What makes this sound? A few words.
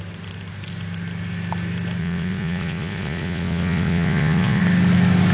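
engine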